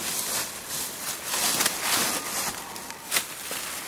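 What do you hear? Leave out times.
Dry fallen leaves crunching and rustling under capybaras' feet, with twigs being dragged and swung through them.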